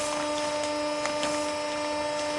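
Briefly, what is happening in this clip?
Steady electric hum of a straw pet pack baler's electric motor running, one clear tone with evenly spaced overtones.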